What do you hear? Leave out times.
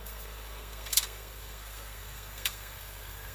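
Kubota L2501 compact tractor's three-cylinder diesel engine running steadily under load as its rear snowblower throws snow, a continuous drone.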